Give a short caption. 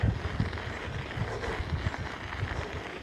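Riding a bicycle along a gravel path.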